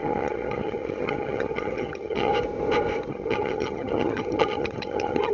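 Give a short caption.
A horse cantering across turf, heard from the rider's helmet camera. Wind noise runs throughout, with irregular thuds and clicks from the hoofbeats and tack and a steady hum.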